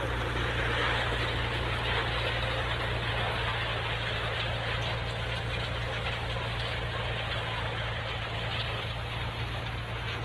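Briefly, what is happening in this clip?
Groundnut thresher running under load as groundnut plants are fed through it.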